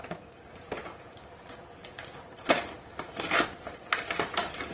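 Cellophane shrink-wrap crinkling and tearing as it is peeled off a small cardboard card box, in uneven spells of crackling, loudest a little past halfway.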